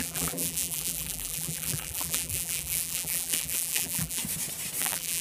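Writing by hand: faint, quick scratching strokes on a writing surface, coming in irregular runs.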